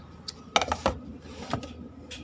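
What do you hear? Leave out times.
Scattered clicks and knocks of the phone being handled and set in place.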